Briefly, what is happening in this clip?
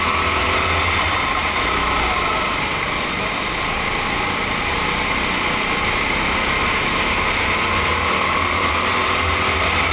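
Racing kart engines at race pace, heard from the driver's seat, rising and falling in pitch and loudness through the laps.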